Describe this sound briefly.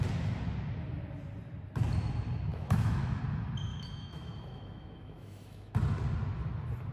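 Volleyballs being struck hard in training: five sharp hits spread across the stretch, each ringing out in the echo of a large sports hall.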